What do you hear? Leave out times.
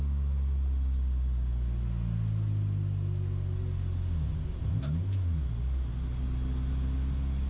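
Honda Accord Euro race car's K24 four-cylinder heard from inside the cabin, its note falling as the car slows off the track.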